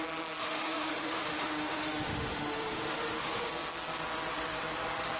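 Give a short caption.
Electric octocopter hovering overhead with a hanging bottle payload, its eight propellers giving a steady buzzing drone whose pitch wavers slightly as the motors adjust.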